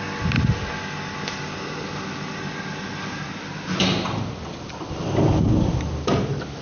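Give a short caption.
KONE hydraulic elevator running with a steady hum as the car arrives.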